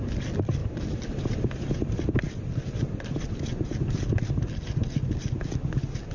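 Hands scraping and crushing fishing groundbait against a rock, a dense run of small scrapes and taps close to the microphone, over a steady low rumble.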